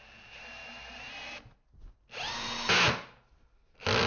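Bosch GSB 18V-150 C brushless cordless drill/driver in screwdriver mode, driving a long screw into chipboard on a nearly flat battery. The motor runs in three goes: a steady whine for about a second and a half, a louder short run about two and a half seconds in, and the loudest run near the end.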